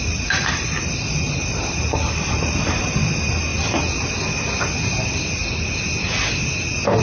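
Crickets chirping steadily, with a few sharp clinks of a metal spoon against the plate and bowl, the loudest about half a second in and near the end.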